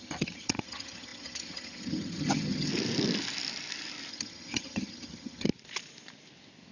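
A racing bicycle passing close on a concrete road, heard as a brief soft rush of tyre noise, among scattered sharp clicks and knocks; the loudest click comes near the end.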